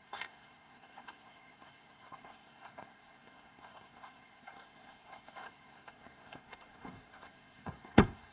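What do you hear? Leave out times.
A pen scratching on paper as someone writes by hand, in short irregular strokes.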